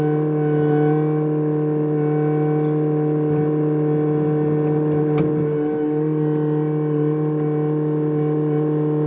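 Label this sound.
excavator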